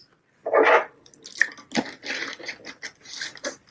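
A person drinking water from a plastic bottle, gulping and swallowing with small wet mouth clicks, to wash down a popcorn kernel stuck in the throat. The loudest swallow comes just under a second in.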